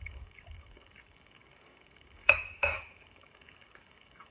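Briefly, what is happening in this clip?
A metal fork is set down on a ceramic plate.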